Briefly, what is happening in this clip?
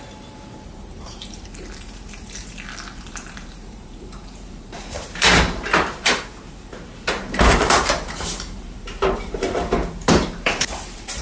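Kitchen handling sounds: a spoon tapping and scraping against a yogurt cup and cut-glass dessert bowls, and bottles being picked up, set down and poured over chopped fruit. They come as scattered clusters of sharp clicks and knocks.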